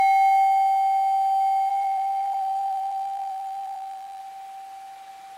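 Singing bowl ringing on after being played: one steady pitched hum that slowly fades away. A faint higher overtone dies out after about two and a half seconds.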